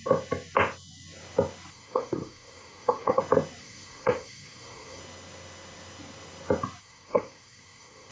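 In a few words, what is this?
clicks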